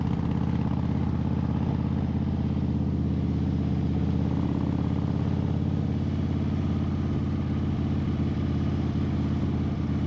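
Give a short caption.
An engine running steadily with a low, even hum that holds the same pitch throughout.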